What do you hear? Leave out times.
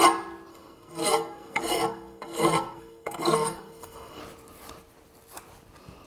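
Hand file scraping in short, irregular back-and-forth strokes on the inside edge of a thick-walled steel pipe end, taking off the burr left by machining the bore.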